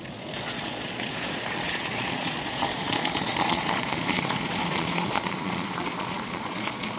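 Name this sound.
water pouring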